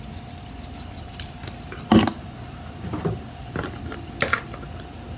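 Spice containers being handled on a kitchen counter: a few sharp clicks and knocks, the loudest about two seconds in, over a faint steady hum.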